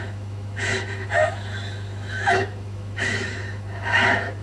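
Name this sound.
breathing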